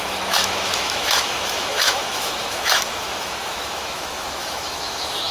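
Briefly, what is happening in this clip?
Airsoft rifle firing single shots.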